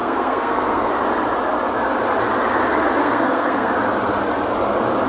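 Steady, even rushing noise of road traffic, with no rise or fall, sounding muffled and thin.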